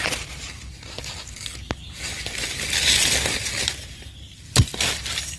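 Rustling and crackling of dry leaves and soil being disturbed, with scattered small clicks and one sharp, louder knock about five seconds in.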